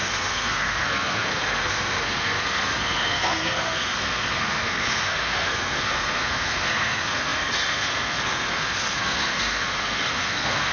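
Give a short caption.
A steady din of many voices talking over one another, with no single voice standing out.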